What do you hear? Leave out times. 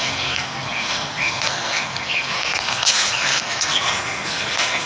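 Small dog sniffing and moving through grass.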